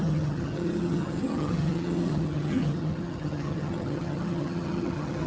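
Manchester Metrolink tram running on street track, heard from inside the passenger cabin: a steady motor hum and rumble from the wheels on the rails, with one brief clack about two and a half seconds in.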